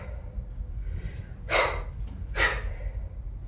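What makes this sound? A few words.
breathing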